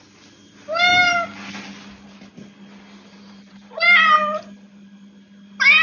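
Domestic cat meowing three times, loud drawn-out meows about two and a half seconds apart, each bending slightly in pitch: a cat at a closed door asking to be let out.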